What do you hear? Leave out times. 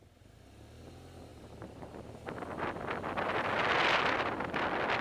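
Wind buffeting the microphone of a camera on a moving open vehicle.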